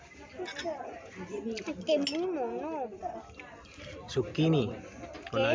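Sharp clinks of cutlery on dishes at a table. About two seconds in comes a pitched vocal call that wavers up and down, with shorter calls later on.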